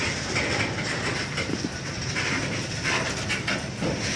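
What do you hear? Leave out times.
Container flat wagons of a freight train being shunted roll past at track level: a steady rumble of steel wheels on the rails with clacking over the rail joints.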